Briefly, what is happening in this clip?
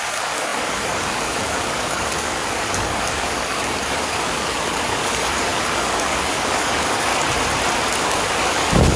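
Steady rain falling on a wet flat rooftop, an even hiss throughout.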